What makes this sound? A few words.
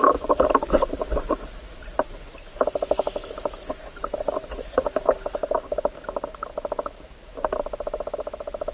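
water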